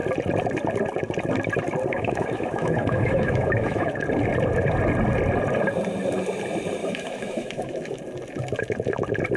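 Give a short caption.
Underwater water noise on a submerged action camera.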